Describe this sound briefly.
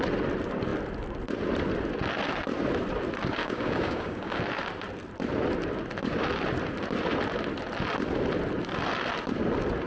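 Fireworks display: aerial shells bursting one after another in a rapid, unbroken series of bangs.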